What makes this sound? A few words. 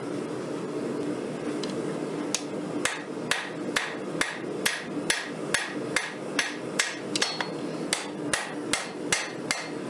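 hammer on anvil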